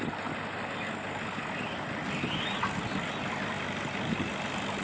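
An antique Farmall tractor's engine running steadily under heavy load as it drags a weight transfer sled.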